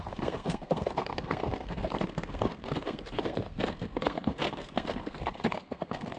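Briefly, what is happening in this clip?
Horse hooves clopping at a walk, a continuous run of hoofbeats and knocks.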